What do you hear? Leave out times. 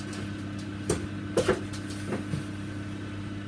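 Steady electric hum of an egg incubator's fan motor.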